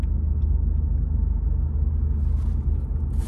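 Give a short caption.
Steady low rumble of a car engine idling, heard from inside the cabin.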